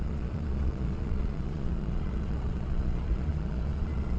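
Truck running along the road: a steady low engine drone mixed with road noise.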